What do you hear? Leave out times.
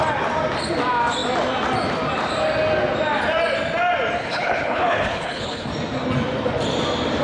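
Basketball bouncing on a hardwood gym floor during play, mixed with indistinct players' voices, all echoing in a large hall.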